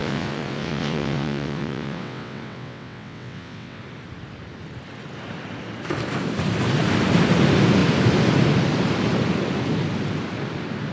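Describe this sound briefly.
Small sea waves breaking and washing up a sandy beach: two waves.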